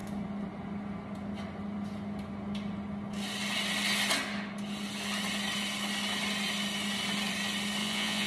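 Cordless drill running steadily from about three and a half seconds in, driving the semi-truck brake slack adjuster that rotates the head of a gear-reduction engine stand, with a sharp knock just after it starts. A steady low hum runs underneath throughout.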